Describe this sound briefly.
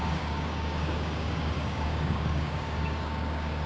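A heavy diesel engine runs with a steady low drone that slowly grows louder.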